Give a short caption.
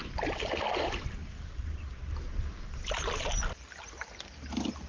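Wind rumbling on the microphone with a few splashes of a hooked carp thrashing at the surface as it is drawn to a landing net.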